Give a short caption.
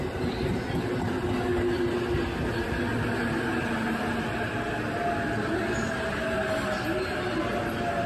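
JR E353 series limited express electric train running alongside the platform. Its motor whine falls slowly in pitch over the rumble of the wheels as it slows.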